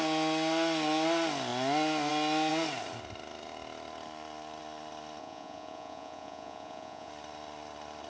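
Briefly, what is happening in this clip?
Chainsaw cutting into a tree trunk, its engine pitch repeatedly dropping as the chain bites and climbing again.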